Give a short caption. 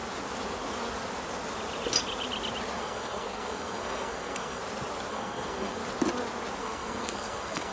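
Honeybee colony buzzing steadily from an opened hive. A few light clicks and knocks stand out briefly above the hum.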